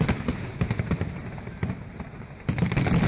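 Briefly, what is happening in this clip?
Fireworks display.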